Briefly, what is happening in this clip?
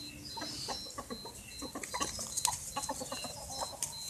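Domestic chickens clucking, mixed with scattered sharp clicks and taps and a faint, evenly pulsing high tone.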